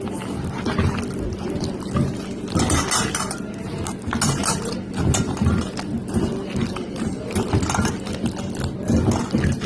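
A hand mixing butter-coated biscuit pieces in a stainless steel bowl: irregular knocks and clatters against the metal bowl, with the loudest bursts about two and a half and four and a half seconds in.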